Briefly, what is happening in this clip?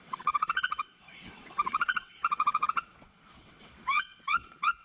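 Duck calls.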